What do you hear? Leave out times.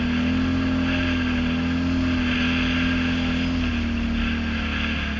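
Snorkeled ATV engine running under throttle while riding a dirt trail. Its pitch dips and picks up again a few times as the throttle is eased off and reapplied.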